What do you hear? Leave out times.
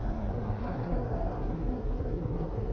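Steady low background rumble.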